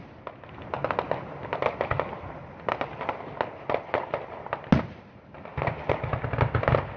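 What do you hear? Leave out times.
Aerial fireworks display: shells bursting overhead in an irregular run of sharp bangs, dozens over the span, some much louder than the rest.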